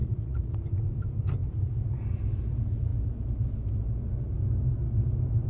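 Steady low rumble of engine and road noise inside the cabin of a Renault Samsung SM7 driving uphill, with a few faint ticks.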